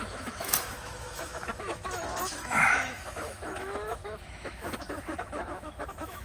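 Backyard chickens clucking, with a few short warbling calls about halfway through.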